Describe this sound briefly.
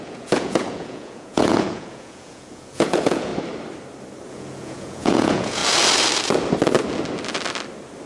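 Dominator DM5284 Jacked Up 500g 30-shot fan cake firing.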